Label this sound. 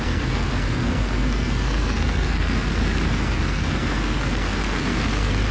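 rain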